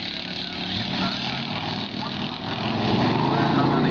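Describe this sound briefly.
Motor vehicle engines running, with people's voices over them.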